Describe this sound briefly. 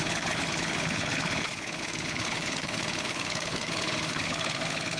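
Several small vintage stationary engines running together in a steady mechanical clatter.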